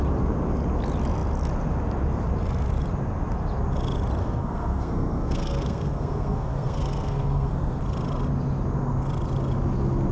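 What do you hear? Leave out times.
Orange-and-white cat purring while being stroked.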